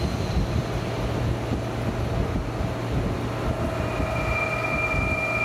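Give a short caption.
Floor-type CNC horizontal boring mill running as it machines a large casting.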